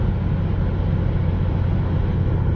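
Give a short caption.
Large Ro-Ro vehicle carrier's diesel engines running: a steady, loud low drone with an even hum at the bottom.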